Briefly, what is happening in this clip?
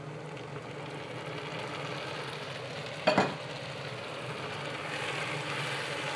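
Vegetables sizzling as they fry in olive oil in a pan, with chopped bell pepper just added to carrot, celery and garlic.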